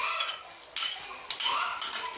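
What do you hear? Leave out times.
Metal spoon clinking and scraping against a nonstick wok while cream is stirred into a thick curry with a silicone spatula: scattered short clicks.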